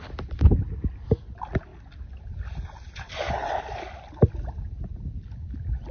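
Water sloshing and splashing as a person wades chest-deep through muddy floodwater, with a few dull knocks in the first two seconds and a longer splash about three seconds in.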